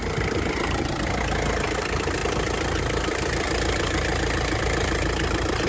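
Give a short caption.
Toyota 3C-TE 2.2-litre four-cylinder turbodiesel idling steadily.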